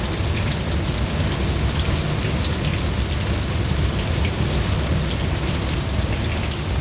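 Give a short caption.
Heavy rain falling steadily, with the patter of many drops hitting nearby surfaces.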